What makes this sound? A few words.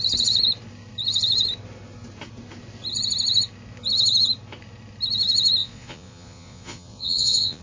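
barn owl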